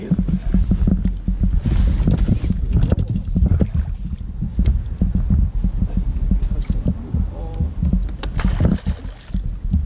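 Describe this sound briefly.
Fishing kayak on the water.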